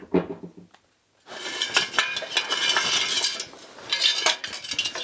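Metal hand tools clinking and rattling against each other. The clatter starts after a short pause about a second in and runs as a dense stream of small knocks.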